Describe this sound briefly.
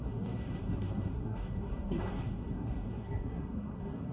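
Tram in motion: a steady low rumble from the ride.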